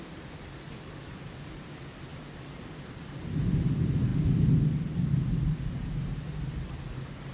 Soundscapes > Nature
A six minute rainshower and thunder booming and rumbling soundtrack.